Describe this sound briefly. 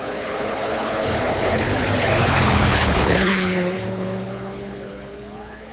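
A car passing on wet tarmac.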